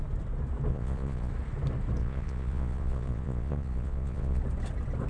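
Motor vehicle driving over a rough dirt road, heard from inside the cab: a steady low rumble of engine and road noise, with scattered light ticks and rattles.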